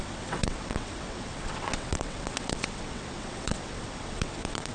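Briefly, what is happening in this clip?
Steady hiss broken by irregular sharp crackles and pops, several dozen, some in quick clusters, like static. No motor sound is heard running.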